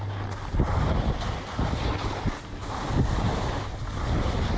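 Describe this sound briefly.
Wind buffeting the microphone over the hiss and scrape of skis carving through soft, chopped snow.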